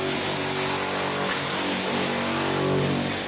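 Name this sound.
power tool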